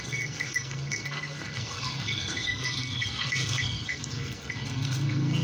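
A herd of goats foraging: many small scattered clicks and rustles as they nose through plastic bags and litter, over a thin steady high tone and a faint low hum.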